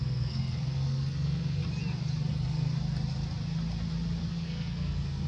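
A steady low engine drone that drifts slightly in pitch, with a few faint high chirps over it.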